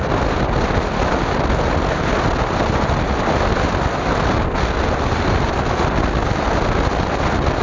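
Steady wind rushing over the microphone of a camera riding on a Kawasaki Ninja 400 at road speed, mixed with the motorcycle's running noise.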